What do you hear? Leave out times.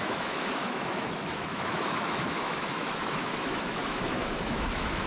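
Sea surf washing against rocks, a steady rushing that swells and eases.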